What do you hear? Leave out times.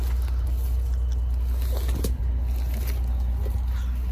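A vehicle engine idling with a steady low rumble, with a few scattered footsteps crunching on gravel.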